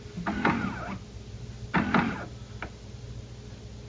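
Keurig Vue 700 single-serve coffee brewer making two short mechanical sounds, each under a second, and a faint click near three seconds in, just after Brew is pressed. It is a failed brew attempt: the machine does not go on to brew.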